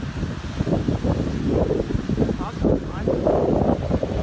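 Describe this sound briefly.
Strong, gusting wind buffeting the microphone.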